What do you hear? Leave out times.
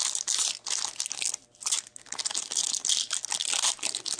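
Foil wrapper of a pack of hockey trading cards being torn open and crinkled: irregular crackling.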